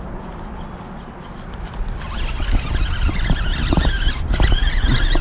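Fishing reel cranked steadily from about two seconds in, with a wavering whir, as a bass hooked on a topwater rat bait is reeled in on a bent rod. A low rumble and a few short thumps run under it.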